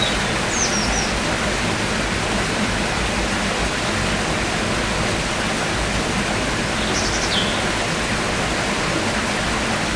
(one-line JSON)
{"title": "Vallée des Traouiero, Trégastel, France - Small river in the forest [Valley Traouïero]", "date": "2019-04-22 17:35:00", "description": "Après-midi. Le long de la Vallée des Traouïero, la cascade d'un ruisseau, des oiseaux.\nAfternoon. Along the Valley Traouïero, the waterfall of a stream, birds.\nApril 2019.", "latitude": "48.82", "longitude": "-3.49", "altitude": "20", "timezone": "Europe/Paris"}